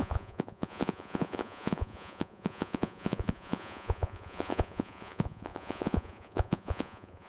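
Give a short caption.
Fireworks display: a rapid barrage of aerial shells launching and bursting.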